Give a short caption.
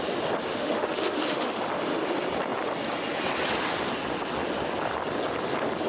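Steady rush of wind over the microphone of a road bicycle coasting fast down a mountain road, mixed with the hum of the tyres on asphalt.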